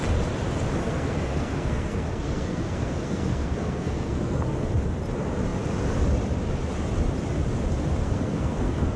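Sea surf washing onto the shore in a steady wash, with wind rumbling on the microphone.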